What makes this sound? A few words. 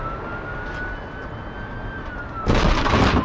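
police siren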